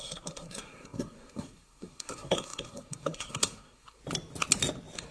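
Light, irregular clicks and clinks of a steel vernier caliper knocking against a Zetor piston and its piston pin while the pin's diameter is measured.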